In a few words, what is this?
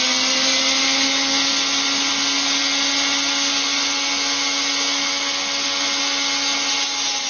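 rotary tool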